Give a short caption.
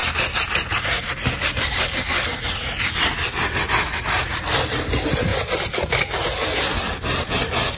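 Soft-bristled brush scrubbing back and forth across a tortoise's shell, which is bare bone where the shell was burned off.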